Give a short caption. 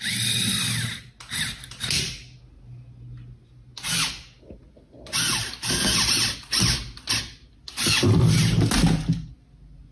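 Small Lego Technic electric motors running and driving plastic gear trains, in many separate runs that start and stop suddenly.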